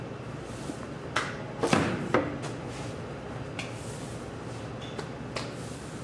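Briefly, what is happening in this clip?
Bakery workroom sounds: a steady machine hum.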